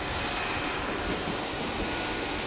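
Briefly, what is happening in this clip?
Steady jet turbine noise from a parked C-5 Galaxy cargo aircraft: a constant rush with a few steady high whining tones over it.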